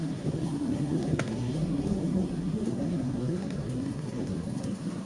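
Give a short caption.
Thunder rolling and slowly dying away over steady rain.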